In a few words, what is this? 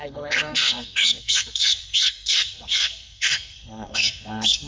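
monkey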